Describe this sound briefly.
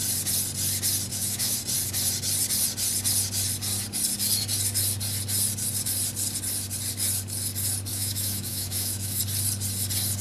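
Carbon-steel Japanese petty knife blade ground back and forth in rapid strokes on a wet Shapton Pro whetstone, held nearly flat to thin the blade behind the edge.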